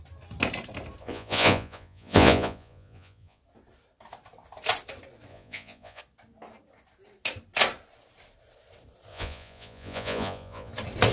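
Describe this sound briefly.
Tongue-and-groove wall cladding boards being pulled off the wall by hand: irregular sharp cracks, snaps and knocks as the boards split and break free.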